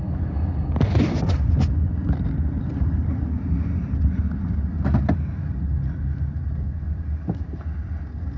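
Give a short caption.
Steady low rumble of a car driving, heard from inside the cabin, with a few short knocks or rattles.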